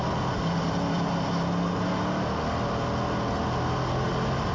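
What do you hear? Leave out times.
Dirt sportsman modified race car's V8 engine running at racing speed, heard loud from inside the car.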